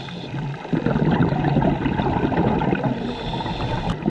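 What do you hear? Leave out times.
Underwater sound of a scuba diver breathing through a regulator.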